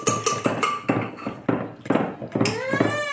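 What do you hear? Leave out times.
Plates and cutlery clinking at a meal table.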